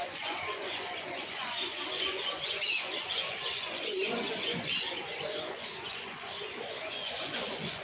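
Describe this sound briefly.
Dense, constant chirping of many small caged birds, over a low murmur of voices.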